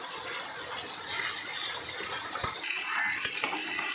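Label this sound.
frying food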